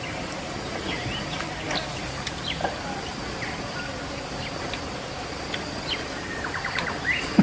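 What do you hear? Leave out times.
Steady high buzzing of insects.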